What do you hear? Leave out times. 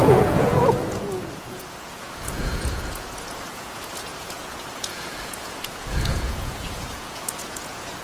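Steady rain falling with thunder.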